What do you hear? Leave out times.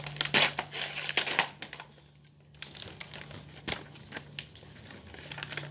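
Gift wrapping paper being torn and crumpled by hand in irregular rustles.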